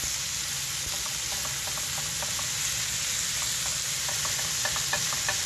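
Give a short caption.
Japanese turnip wedges and turnip greens sizzling in oil in a hot nonstick frying pan: a steady hiss of frying while the greens warm through, with scattered light clicks and taps.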